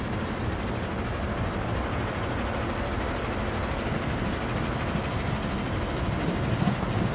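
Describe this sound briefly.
Electric commuter train approaching and running past at close range.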